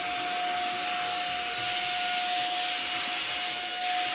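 Cordless stick vacuum running steadily, a high-pitched motor whine over the rushing hiss of its airflow.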